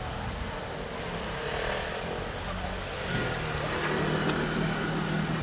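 A motor vehicle running on a street, its engine note growing louder about halfway through as it comes closer, over steady traffic rumble.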